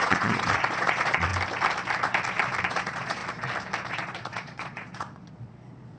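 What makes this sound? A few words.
applause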